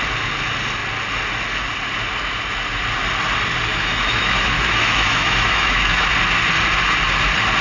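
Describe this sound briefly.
Suzuki Katana 750 inline-four motorcycle engine running at road speed through winding bends, its note rising and falling a little with the throttle, under a steady rush of wind on a helmet-mounted camera.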